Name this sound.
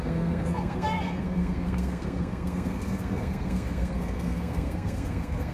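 traffic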